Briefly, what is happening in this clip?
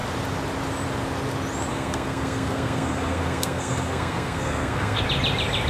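Steady low rumble of distant traffic with a faint low hum.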